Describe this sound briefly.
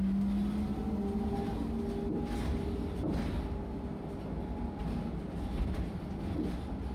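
Whine of a BYD K9RA electric bus's in-wheel hub drive motors, heard from inside the cabin.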